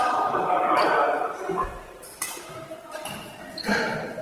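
Voices in a large, echoing hall, then three sharp cracks of badminton rackets hitting a shuttlecock in the second half.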